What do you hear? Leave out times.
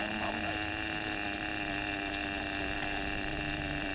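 Tamiya TG10 Mk.1 RC car's glow-fuel nitro engine idling with a steady drone.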